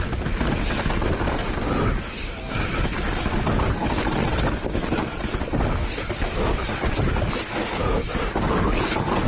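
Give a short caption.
Mountain bike riding fast down a rough dirt forest trail: a continuous low rumble of tyres on dirt and wind on the microphone, broken by frequent knocks and rattles as the bike goes over roots and rocks.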